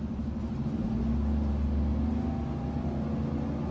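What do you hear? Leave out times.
Inside an Orion VII city bus under way: a steady diesel engine drone with road noise.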